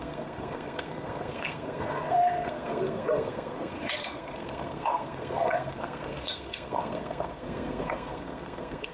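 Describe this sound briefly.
A ladle scooping soup from a saucepan and pouring it into a ceramic soup plate: scattered clinks and knocks of the ladle against the pot and plate, with soft splashing of liquid.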